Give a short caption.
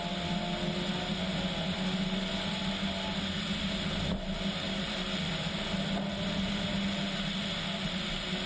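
2016 Volkswagen Golf R MK7's turbocharged four-cylinder engine pulling hard through its DSG gearbox, heard from inside the car. Its pitch climbs and drops with gear changes and throttle.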